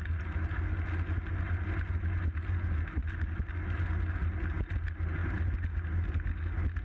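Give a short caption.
Steady, loud low rumble of wind and road vibration picked up by a GoPro Hero 2 mounted on a moving bicycle's seat post.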